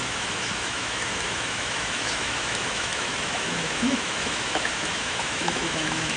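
Light rain falling steadily, with a few scattered clicks of drops.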